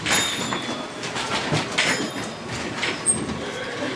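Chairs being moved, scraping and clattering against the floor several times over a background murmur of people.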